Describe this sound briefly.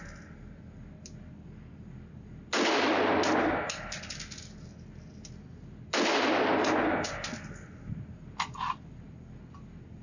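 Nemo Arms Battle Light Rifle, an AR-15-style rifle in 6mm ARC, fired slowly from a bench rest in an indoor range.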